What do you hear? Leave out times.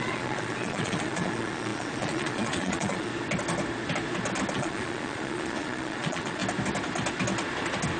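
Hail falling: many irregular sharp clicks of hailstones striking, over a steady hiss and a low hum.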